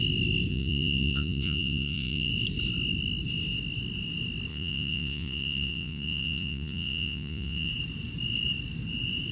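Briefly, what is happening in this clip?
Crickets chirping steadily at night.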